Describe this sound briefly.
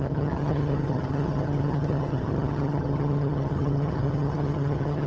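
Hero Xtreme motorcycle's single-cylinder engine running steadily while riding at road speed, with wind rushing past.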